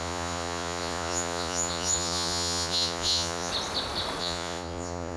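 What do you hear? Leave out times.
Steady outdoor background hiss with small birds chirping.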